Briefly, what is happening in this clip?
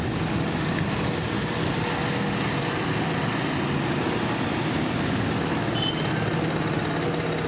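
Steady engine and road noise of a moving vehicle, heard from the vehicle itself, with a faint steady hum in it.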